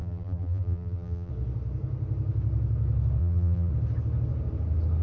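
Steady low drone of a bus's engine and tyres heard from inside the moving bus.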